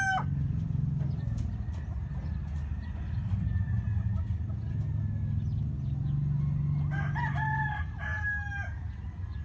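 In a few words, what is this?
rooster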